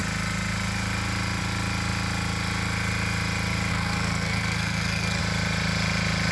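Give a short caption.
Valpadana walk-behind tiller with an 8 hp, 359 cc Lombardini engine running steadily as it tills the garden soil.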